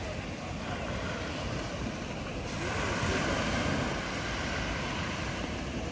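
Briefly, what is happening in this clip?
Small sea waves breaking and washing up a pebble beach, the surf swelling and easing, with wind on the microphone.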